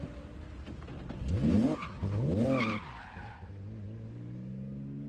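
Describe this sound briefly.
Several performance cars accelerating hard away, engines revving up and dropping back at gear changes, beginning with a Lamborghini Huracán STO's V10 pulling away.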